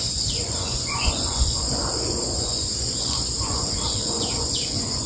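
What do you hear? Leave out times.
Steady, high-pitched chorus of forest insects, with irregular rustling and crackling of footsteps pushing through leaf litter and undergrowth.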